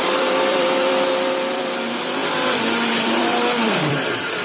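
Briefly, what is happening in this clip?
Electric mixer grinder running at full speed, grinding henna leaves with tamarind and water in its steel jar: a loud, steady motor whine.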